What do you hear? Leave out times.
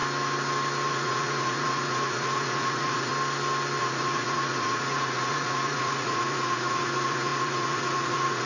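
Shopsmith lathe running at a steady speed, spinning a bowl while a cloth buffs wax onto it: a constant motor hum with a steady whine.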